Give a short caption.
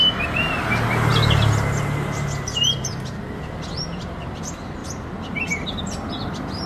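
Many caged songbirds chirping and calling together in short, sharp notes and trills. Passing road traffic swells and fades underneath several times.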